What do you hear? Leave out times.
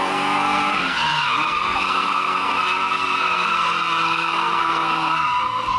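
Polonez drift car with a Rover 1.6 engine, heard from inside the cabin, held at high revs through a drift with tyres squealing.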